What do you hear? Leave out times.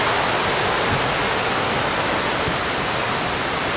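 Steady rushing of river water flowing over rocks.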